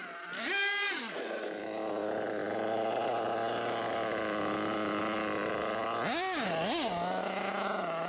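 Two-stroke nitro glow engine of a Losi 8IGHT-T 1/8-scale truggy, revving up and down in quick throttle blips. It then runs at a steady, fairly high speed for several seconds, and blips up and down again near the end.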